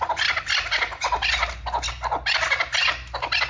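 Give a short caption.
Chukar partridges calling.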